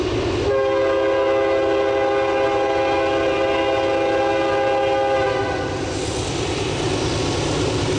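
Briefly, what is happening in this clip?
Horn of the lead locomotive, a GE AC44CW, on a freight train, sounding the grade-crossing signal: two long blasts, one short and a final long one. Under the horn is the rumble of the approaching diesel locomotives.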